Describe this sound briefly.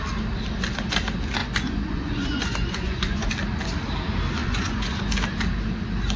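A deck of cards shuffled by hand, overhand, the cards flicking and slapping against each other in quick, irregular clicks.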